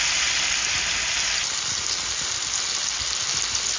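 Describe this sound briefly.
Marinated masala fish steaks sizzling loudly in hot oil on an iron tawa, a steady spitting hiss that swells louder several times as more pieces are laid into the pan.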